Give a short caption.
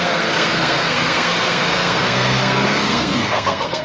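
Super stock pulling tractor's turbocharged diesel engine running flat out while it drags the weight sled.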